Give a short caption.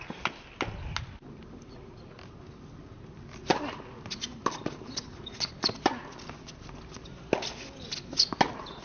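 Tennis rally on a hard court.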